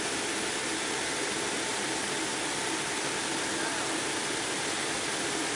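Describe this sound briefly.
Multi-blade granite block cutter sawing through a granite block under a water spray: a steady, even hiss and grind of blades and water with a faint hum underneath.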